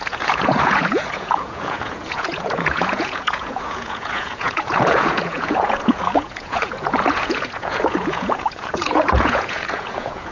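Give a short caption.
Kayak paddling: the paddle blades splash into the water stroke after stroke, with a few dull knocks.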